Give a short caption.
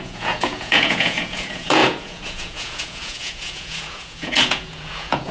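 A string of about a dozen light knocks and clicks as parts are handled on a metal tool trolley: a coolant pipe is set down and the lid of a tub of rubber grease is pressed shut.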